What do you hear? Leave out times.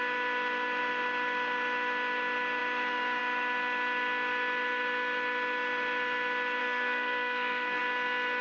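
Fritsch Pulverisette 19 universal cutting mill running while sample is fed into its funnel: a steady, loud machine hum made of several held tones over a rushing noise of material being cut.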